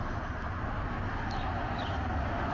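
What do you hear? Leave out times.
Street ambience.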